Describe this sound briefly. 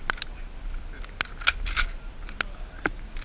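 Scattered sharp metallic clicks and knocks of a shotgun being handled and cleared, about a dozen irregular clicks over a faint low rumble.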